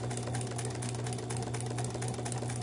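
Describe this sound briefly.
Kenmore 158.1603 electric sewing machine running steadily, its motor humming under a fast, even clatter of needle strokes as it stitches a buttonhole.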